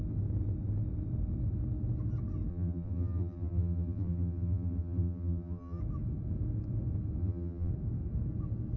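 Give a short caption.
Cabin noise of a Boeing 737-800 taxiing: a steady, loud low rumble from its CFM56-7B engines at low power, with a constant hum, and a few faint brief high sounds in the cabin.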